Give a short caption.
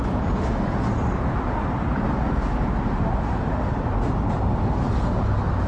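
Steady street traffic noise from vehicles passing on a busy city street, heard while walking alongside it.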